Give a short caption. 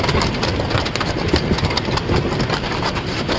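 Thin wooden jigsaw puzzle pieces clicking and rattling against each other and the table as hands spread and sort them. It is a dense, continuous patter of small clicks.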